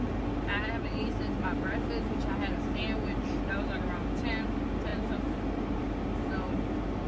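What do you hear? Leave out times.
Steady low rumble and hum of a car, heard from inside its cabin, with voices at times.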